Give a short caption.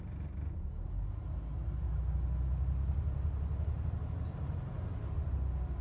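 Scania N94UD double-decker bus running along the road, heard from inside the passenger saloon.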